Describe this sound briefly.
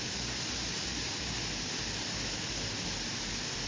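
Waterfall rushing: a steady, even roar of falling water.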